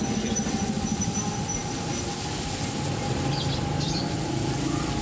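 Battered tempe slices frying in a wok of hot oil, a steady sizzle, with a thin steady tone running underneath.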